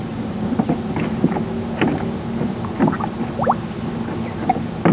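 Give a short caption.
Shallow water in a plastic wading pool splashing and sloshing as fishing cat kittens wade and paw at it.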